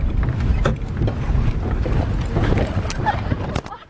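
Steady low rumble of a van driving over a rough, bumpy road, with sharp knocks and rattles as the vehicle jolts.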